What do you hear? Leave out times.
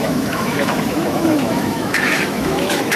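Chicken hekka cooking in a large wok, a steady sizzle as it is stirred with a metal spatula and chopsticks.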